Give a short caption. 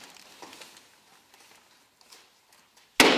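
Rustling and shuffling of several performers in long robes getting up and moving about on a wooden stage floor.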